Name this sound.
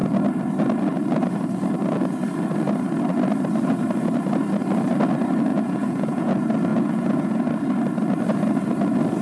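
ferry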